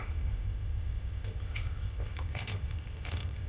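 A few faint, sharp clicks and light taps, spaced out, over a steady low hum.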